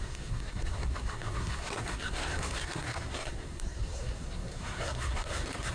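Knife work on a raw stingray: short clicks and crackles as the blade cuts into the skin and flesh and the dry palm fronds beneath are shifted, coming in clusters, over a steady low rumble.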